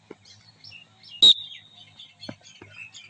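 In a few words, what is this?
whistle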